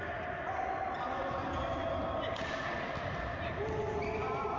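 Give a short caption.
Futsal being played on a hard indoor court: the ball being kicked and bouncing on the floor, with players calling out in the hall.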